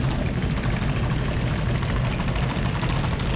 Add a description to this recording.
Electric passenger train, LPV 1804 from Ljubljana, SI to Opcine, IT at 10:01. Sežana train station. Recorded with ZOOM H5 and LOM Uši Pro, Olson Wing array. Best with headphones.